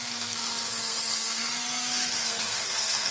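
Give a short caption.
Electric angle grinder running steadily with a flap disc grinding rust off an iron railing, a high whine over gritty hiss, its pitch dipping slightly now and then as the disc bears on the metal.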